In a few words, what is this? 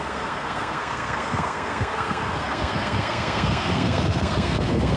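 truck engine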